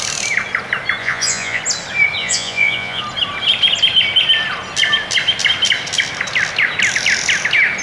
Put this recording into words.
Quiet early morning. Tech: Sony ECM-MS2 -> Marantz PMD-661. Processing: iZotope RXII (Eq, Gain).